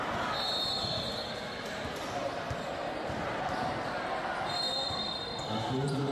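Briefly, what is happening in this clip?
Basketball game sounds: a ball bouncing on a hard court amid scattered sharp knocks and shoe noises.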